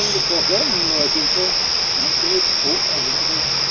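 A steady high-pitched insect drone, with brief low murmured voices early and again near three seconds.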